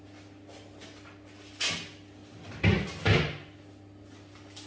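Kitchen cupboard door being opened and shut: a softer knock, then two loud bangs about half a second apart.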